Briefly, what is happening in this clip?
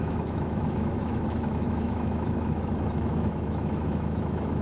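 Volvo B10BLE bus's six-cylinder diesel engine idling steadily, heard from inside the saloon.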